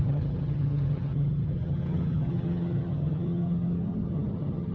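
Side-by-side UTV engine running as it drives along, heard from inside the cab; the engine pitch rises a little about two and a half seconds in, then holds steady.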